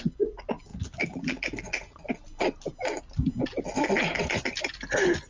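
Computer keyboard typing: irregular clicking keystrokes, with a brief non-speech voice sound about four seconds in.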